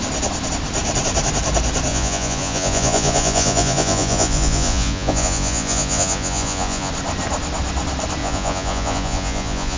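Pencil scratching on paper in quick, repeated shading strokes, with a brief pause about five seconds in.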